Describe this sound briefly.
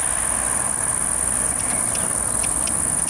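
Steady high-pitched buzz of crickets with birds chirping now and then, over the low rumble of a works train's class 212 diesel-hydraulic locomotives approaching.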